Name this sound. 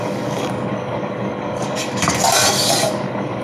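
pot lid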